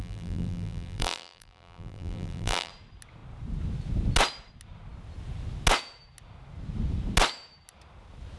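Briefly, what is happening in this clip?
Fifteen 9mm pistol shots from a custom Agency Arms Glock 17 firing target-load ammunition.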